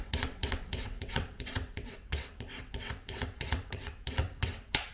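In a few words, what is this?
knife scraping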